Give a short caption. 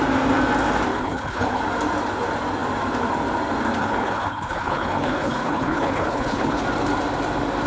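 PlasmaCam CNC plasma table running a zigzag path, its gantry and torch carriage drive motors moving with a steady mechanical whir and a pitched whine that comes and goes.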